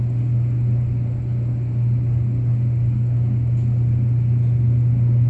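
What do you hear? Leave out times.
A steady low droning hum, like a running machine, with a few faint clicks over it.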